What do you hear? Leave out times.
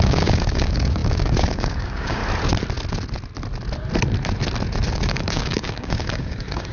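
Wind buffeting the microphone of a moving bicycle.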